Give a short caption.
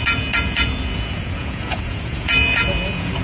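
Metal spatula striking and scraping on a large flat griddle (tawa), chopping and mixing a frying egg mixture that sizzles underneath.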